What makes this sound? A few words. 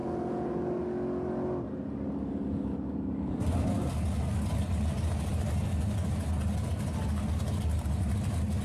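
race car engine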